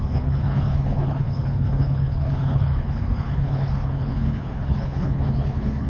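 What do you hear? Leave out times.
Steady, fluttering low rumble of wind buffeting a camera's microphone, with the faint drone of a distant RC model aeroplane's motor and propeller above it.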